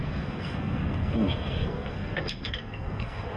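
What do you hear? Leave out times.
Hand tools working against rusted metal on a truck.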